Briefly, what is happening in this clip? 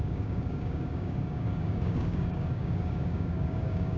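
Steady, loud roar of engines and rushing air heard inside the economy cabin of a Boeing 777-200ER as it climbs after takeoff. A faint steady whine runs through it.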